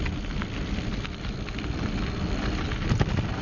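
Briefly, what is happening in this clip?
Mountain bike rolling fast along a dirt and gravel forest singletrack: a steady rumble of tyres and motion, broken now and then by sharp knocks and rattles as the bike goes over bumps.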